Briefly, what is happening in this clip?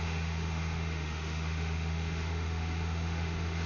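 Heavy diesel engine of earthmoving equipment running steadily with a deep drone.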